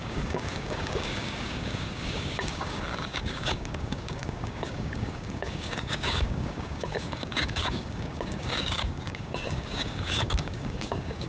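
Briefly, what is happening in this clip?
Knife being sharpened against a hand-held wooden sharpening stick.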